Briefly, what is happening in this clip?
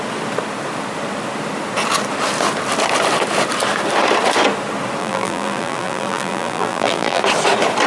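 Thin plastic packaging crinkling and crackling as it is handled, in two bouts of rustling with small clicks.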